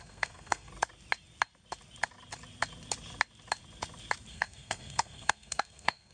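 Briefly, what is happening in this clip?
Pestle pounding chillies and garlic in a mortar.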